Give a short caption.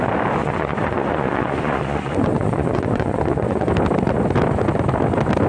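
Wind buffeting the microphone aboard a boat on the water, over a steady rumble of boat and water noise.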